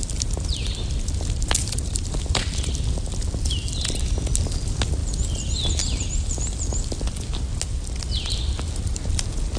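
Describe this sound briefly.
Wooden barbecue sticks being handled and laid on a wooden board, giving a few sharp clicks.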